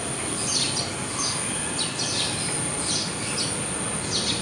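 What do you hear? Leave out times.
Outdoor garden ambience: small birds chirping in short, irregular calls over a steady, high-pitched insect drone and a faint background hiss.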